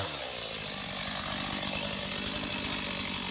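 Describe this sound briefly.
Stihl two-stroke chainsaw cutting at high revs, its pitch sagging and recovering repeatedly as the chain bites into the wood.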